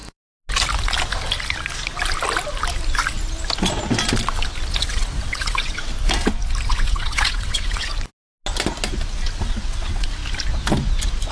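Water dripping and splashing back into a metal basin as skewered meatballs are lifted out, with the skewers and meatballs clicking and clattering on a metal tray, over a steady low rumble. The sound cuts out completely twice for a moment.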